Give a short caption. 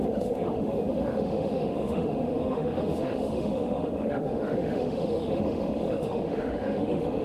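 Gas forge burner running with a steady, even roar.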